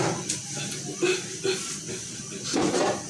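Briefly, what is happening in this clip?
Kitchenware being handled.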